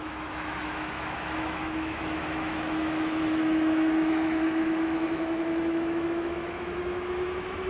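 Airbus A330-200 airliner taxiing past with its twin jet engines at idle: a steady rushing jet noise with a held whine that swells to its loudest about halfway through as the aircraft passes, the whine climbing slightly in pitch near the end.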